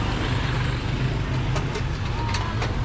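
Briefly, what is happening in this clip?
Busy street traffic: a steady low rumble of vehicle engines, with scattered small clicks and knocks.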